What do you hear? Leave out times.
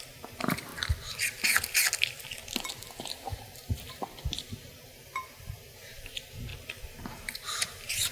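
A Maltese puppy crunching and chewing pieces of raw apple, many crisp wet crunches close to the microphone.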